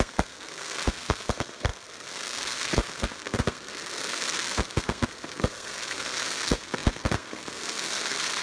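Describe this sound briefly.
Firework cake firing shot after shot.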